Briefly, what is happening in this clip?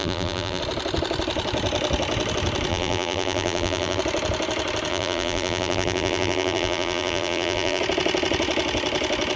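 Small boat motor running steadily at an even speed.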